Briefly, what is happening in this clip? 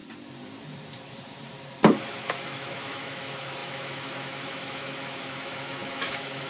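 Steady mechanical hum.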